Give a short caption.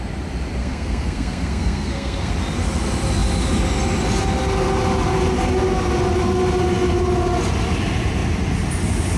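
Sydney Trains H-set (OSCAR) double-deck electric train running past close by: a continuous rumble of wheels on rail with a motor whine that slowly drops in pitch.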